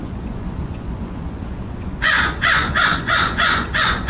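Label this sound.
crow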